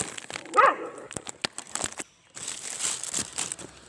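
A dog gives one short whine about a second in, amid the crinkling and rustling of a plastic bag of dog food being handled.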